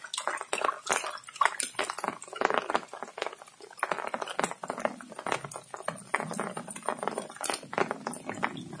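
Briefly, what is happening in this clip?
Light drizzle: many irregular ticks of raindrops striking close to the microphone.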